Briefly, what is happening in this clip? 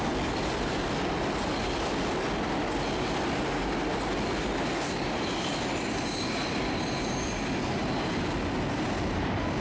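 R142A subway train pulling into the station.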